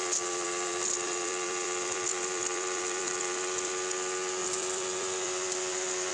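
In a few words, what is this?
motorcycle engine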